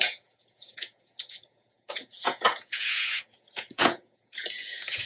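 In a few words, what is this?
paper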